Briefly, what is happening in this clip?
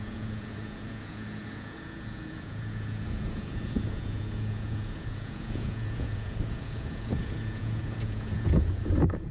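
Boat motor running steadily, with wind noise on the microphone and a few sharp knocks.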